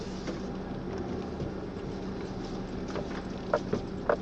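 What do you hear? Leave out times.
Car engine and road noise heard from inside the cabin while driving.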